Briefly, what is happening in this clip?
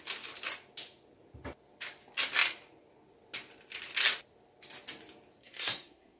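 Baking parchment crinkling in a string of short crackles as raw salmon portions are set down on a lined baking tray.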